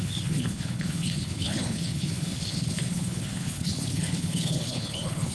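Outdoor ambience: a fluttering low rumble of wind on the microphone, with scattered faint short bird chirps.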